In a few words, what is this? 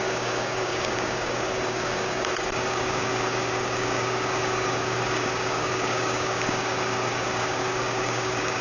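room tone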